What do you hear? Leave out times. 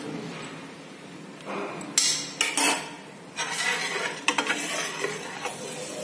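A long steel spoon stirring hot milk in a steel pot, scraping and clinking against the pot's sides and bottom at irregular moments while vinegar curdles the milk for paneer.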